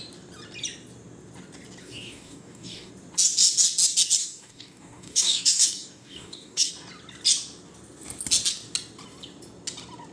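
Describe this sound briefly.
Caged budgerigars squawking and chirping in short sharp calls.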